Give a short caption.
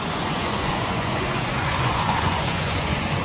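Hornby OO gauge model diesel locomotives running round the layout.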